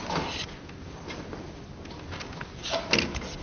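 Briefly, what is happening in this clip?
Scattered knocks, clicks and rustling of people getting up and moving about in a lecture room, with a few faint, indistinct voices.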